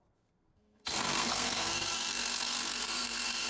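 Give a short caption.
Milwaukee Fuel cordless ratchet whirring in three long steady runs and one short burst, backing out the fasteners of a pickup's lower plastic air dam. After the runs come scattered clicks and knocks of parts being handled.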